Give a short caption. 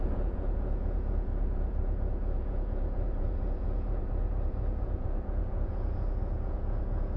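Steady low drone of a Freshwater class ferry's pair of Daihatsu 8DSM-32 diesel engines, heard from on board, with a few fixed hum tones over the rumble.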